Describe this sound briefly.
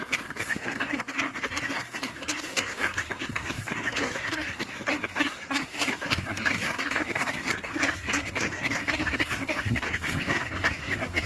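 A large flock of mallards quacking, many calls overlapping in a continuous chatter without a break.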